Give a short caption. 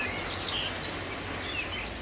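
Outdoor evening ambience: songbirds chirping and calling over a steady background noise with a low rumble underneath.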